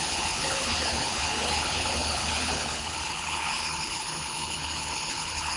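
Steady rushing hiss with a low hum underneath, easing slightly about three seconds in, from the machinery of a shirasu boiling workshop where a large cauldron is boiling and giving off steam.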